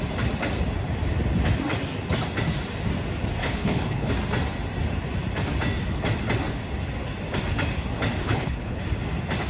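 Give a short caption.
Freight train approaching and passing close by.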